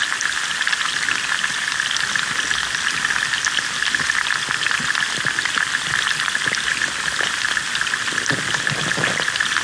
Newmill Trout Fishery, Mouse Water, Lanark, UK - Waterway Ferrics Recording 002
Recorded in mono with an Aquarian Audio H2a hydrophone and a Sound Devices MixPre-3.